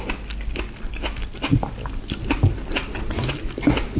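Close-miked biting and chewing of soft fried toast topped with fried egg: wet mouth sounds with scattered small clicks and smacks, and a sharper click a little before the end.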